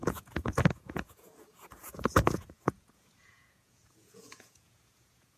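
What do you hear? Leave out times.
Close handling noise from plastic over-ear headphones being turned over in the hands.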